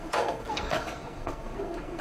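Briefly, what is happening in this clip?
Blue sheet-metal yard gate: a few light clicks and knocks.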